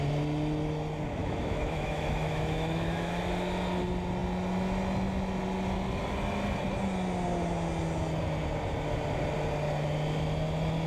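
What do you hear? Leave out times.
Suzuki Bandit 600's inline-four engine running under way, its note rising and falling with the throttle.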